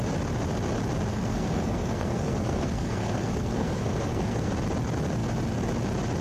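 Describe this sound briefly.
Steady in-cabin noise of a vehicle driving on a snowy road: a constant low rumble of engine and tyres.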